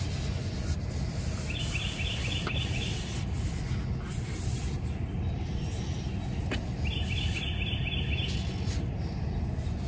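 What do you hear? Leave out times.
Cloth and brush rubbing linseed oil over a hatchet's wooden handle and steel head, with a few small handling clicks.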